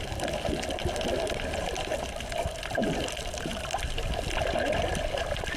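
Underwater water noise heard through a camera held below the surface: bubbling and gurgling with scattered sharp clicks, and a louder gurgle about three seconds in.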